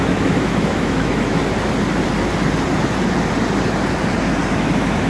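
Steady rushing of a fast mountain stream pouring over stones and rubble.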